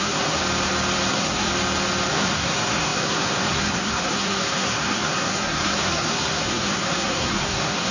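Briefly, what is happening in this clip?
Mud Buddy HDR 40 EFI surface-drive mud motor running at speed on a boat, with a steady engine note over a rushing hiss.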